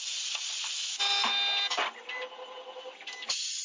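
Fully automatic coaxial cable stripping machine cycling: loud bursts of air hiss with sharp clicks, the first lasting about a second, a short one about two seconds in and another near the end. A quieter stretch with a steady whine lies between them.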